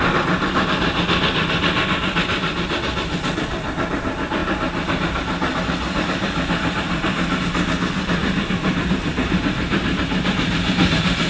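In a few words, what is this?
steam locomotive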